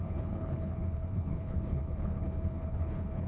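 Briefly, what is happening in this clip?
Cabin noise of a Boeing 777-300ER on its landing roll.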